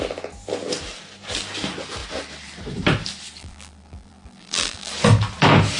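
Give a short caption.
Vinyl upholstery panel rustling as gloved hands fold it over and pinch the fold.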